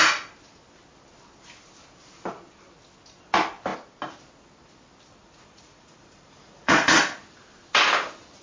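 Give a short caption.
Wooden spoon knocking and scraping against a frying pan while diced beef is stirred to brown.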